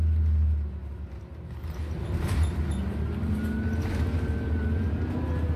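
Inside a New Flyer XDE40 diesel-electric hybrid bus under way: a loud steady low drone drops off about half a second in. Then the drivetrain and road noise come back up, with a faint whine rising slightly in pitch and two short hisses.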